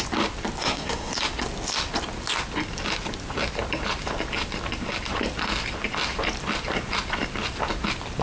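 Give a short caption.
A person chewing a mouthful of food up close: crunchy bites and wet mouth sounds in a dense run of short clicks, with metal chopsticks knocking the earthenware stew pot now and then.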